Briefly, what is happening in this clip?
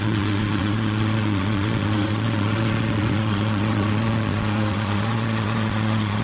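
Ford TW-30 tractor's turbocharged six-cylinder diesel running steadily under load, pulling a New Holland 4860S big square baler, with a deep hum that grows steadily louder as the tractor comes closer.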